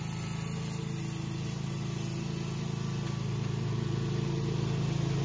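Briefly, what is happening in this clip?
Commercial walk-behind lawn mower's engine running steadily while mowing grass, swelling slightly as the mower passes close and easing as it moves away.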